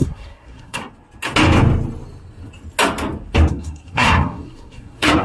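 Metal doors and latches of a WAP7 electric locomotive being opened and shut: a string of sudden, loud bangs and knocks at uneven spacing, each dying away quickly.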